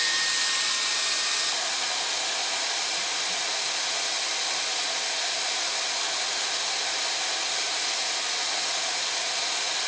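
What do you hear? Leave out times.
Hair dryer running on its high setting, a loud, steady rush of blowing air.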